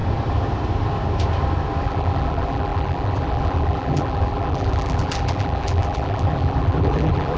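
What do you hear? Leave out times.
Double-deck passenger coach hauled by a DB class 218 diesel locomotive, heard from on board while running between stations: a steady low rumble of wheels on track.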